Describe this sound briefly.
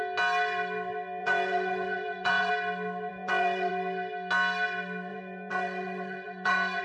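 Church bells tolling a death knell (glas).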